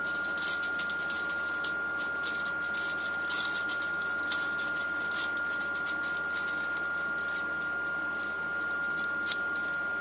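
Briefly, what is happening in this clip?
Newwave induction cooker's cooling fan running with a steady high whine, while aluminium foil is crinkled and pressed onto the glass top, giving scattered crackles.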